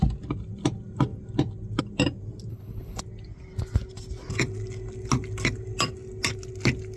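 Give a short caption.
Kitchen clatter of items being handled and set down on a counter around a ceramic bowl.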